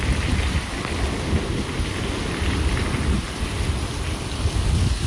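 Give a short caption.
Heavy rain falling steadily on a paved yard and patio roof, a continuous even hiss of pouring rain.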